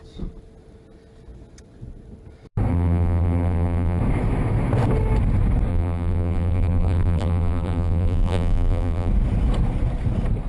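Car interior road and engine noise picked up by a dashcam: a steady low rumble as the car runs along a highway and slows down, with a few faint knocks. It starts abruptly about three seconds in, after a quieter, fading stretch.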